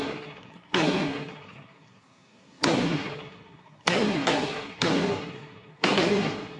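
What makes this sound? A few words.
pistol gunshot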